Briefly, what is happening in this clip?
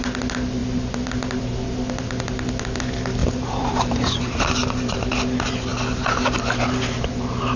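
Fingers and nails tapping and scratching on a small hard box: quick, irregular clicks and scrapes, over a steady low hum.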